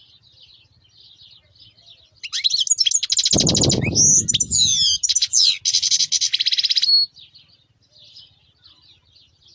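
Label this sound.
goldfinch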